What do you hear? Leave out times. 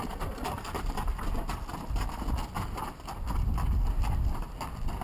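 Hoofbeats of a Missouri Fox Trotting mare and her colt walking on gravel, an uneven run of sharp crunching clip-clops, with a person's footsteps among them.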